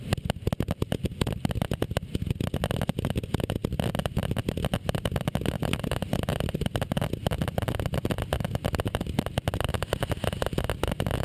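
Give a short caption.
Aerial fireworks going off in a rapid, unbroken barrage of bangs and crackles, one burst overlapping the next, with a heavy low rumble, recorded on a GoPro's microphone.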